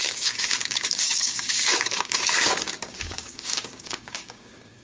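Wrapper of an Upper Deck Series One hockey card pack crinkling as it is handled and opened. The crackling stops about four and a half seconds in.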